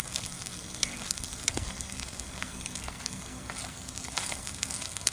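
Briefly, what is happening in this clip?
Hash browns frying in bacon grease in a metal pot, a steady sizzle, with scattered sharp clicks of a fork stirring against the pot.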